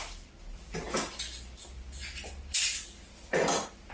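Flower stems, foliage and branches being handled and set into an arrangement: a few short rustles and clicks, the loudest near the end, over a low steady hum.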